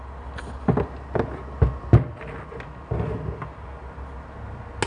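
Redbo MMA-120 inverter stick welder switched on, its cooling fan humming steadily, with a few knocks as the electrode and workpiece are handled. Near the end comes a brief crackle of a test arc being struck, a sign that the welder is giving output again once its shorted output diode was taken out.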